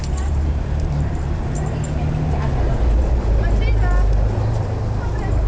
zwei hundebesitzerinnen im gespräch, verkehrsgeräusche der aachenerstrasse, morgens
soundmap nrw: topographic field recordings - social ambiences